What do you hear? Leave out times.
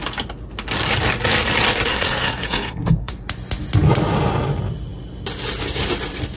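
Kitchen knife cutting Korean zucchini, tofu and green chili on a wooden cutting board.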